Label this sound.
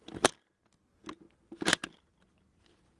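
rifle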